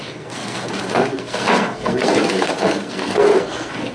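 Plastic-wrapped medical supplies crinkling and rustling as they are rummaged through in a bin, in irregular bursts starting about a second in.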